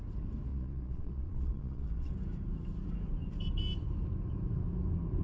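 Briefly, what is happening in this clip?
Road traffic heard from inside a moving vehicle: a steady low rumble of engine and road noise.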